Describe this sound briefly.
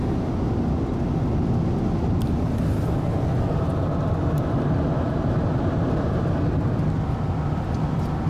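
Steady road and wind noise of a car driving at speed, heard from inside the cabin.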